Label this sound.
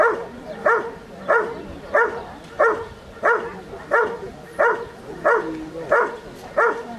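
dog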